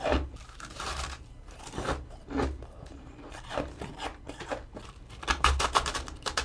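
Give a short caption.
Close-up biting and chewing of crunchy, flaky humidifier freezer frost.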